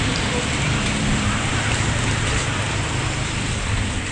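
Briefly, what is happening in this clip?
Loaded two-wheeled hand truck rolling over brick paving, its small wheels making a steady rumble.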